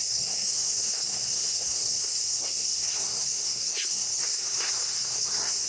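Chorus of cicadas, one steady high-pitched drone that does not change. In the second half, footsteps fall about once a second underneath it.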